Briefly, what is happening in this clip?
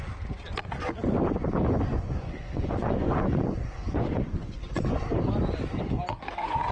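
Wind buffeting a camera microphone, with scooter wheels rolling on concrete and scattered sharp knocks from riding, and voices at times.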